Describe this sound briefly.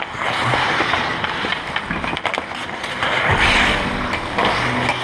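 Ice skate blades scraping and carving on rink ice close by, with sharp clacks of hockey sticks and pucks scattered throughout.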